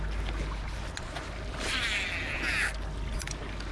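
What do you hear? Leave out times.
Bass boat sitting on open lake water.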